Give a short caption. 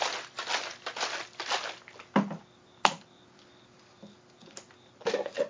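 Hard-boiled eggs rattling and knocking inside a plastic microwave egg cooker and peeler as it is shaken in a swirling motion to crack their shells.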